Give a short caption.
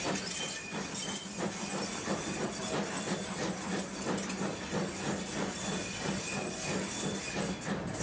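Steam locomotive on the move, heard close up from the cab: a steady, even rhythm of exhaust beats with steam hissing and the sound of the train on the rails.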